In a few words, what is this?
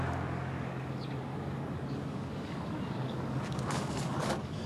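car engine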